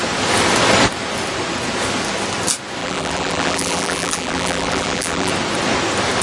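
Kindling doused with denatured alcohol catching and burning: a steady rushing hiss of flame that swells briefly about half a second in, with a few sharp crackles and pops.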